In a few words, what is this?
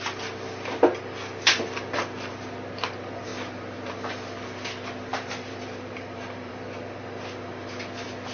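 kitchen clatter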